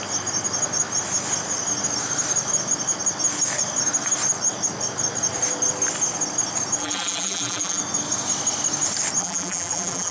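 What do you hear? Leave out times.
Insects trilling in a steady, rapid, high-pitched pulse, with a few faint clicks and a faint low hum beneath.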